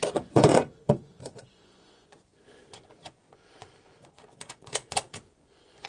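A hard plastic floor cover being set down and pushed into place on the van's floor, giving a cluster of knocks and clatters about half a second in. A few lighter clicks follow near the end as loose cables are handled.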